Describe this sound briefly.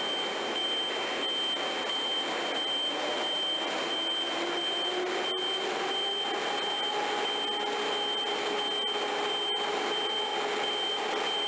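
K5 Compact shrink sleeve seaming machine starting up and running.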